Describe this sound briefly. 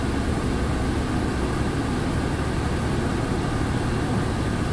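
Lorry's diesel engine running steadily in a low gear, heard from inside the cab, holding the truck back on a snowy descent by engine braking alone, with no retarder or service brakes.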